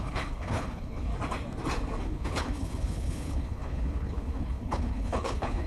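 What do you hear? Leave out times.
Passenger train running along the track: a steady low rumble with irregular sharp clacks of the wheels over the rails.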